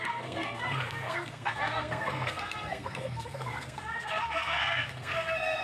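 Hens clucking and calling in a coop, with a louder, longer call near the end.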